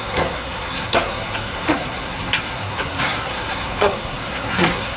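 Salisbury differential's pinion and crown wheel turned forward and back by hand under light load, rolling a gear contact pattern: irregular clicks and knocks of the gear teeth, about one every half second to a second, over a steady low hum.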